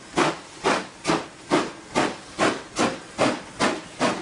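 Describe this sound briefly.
Exhaust of BR Ivatt Class 2MT 2-6-2 tank locomotive 41312 chuffing as it pulls away with its train.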